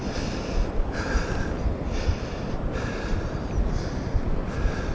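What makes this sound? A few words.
breathing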